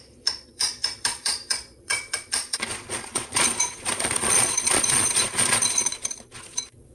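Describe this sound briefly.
A metal spoon clinks against a ceramic bowl in a quick run of about ten clicks while spreading yoghurt.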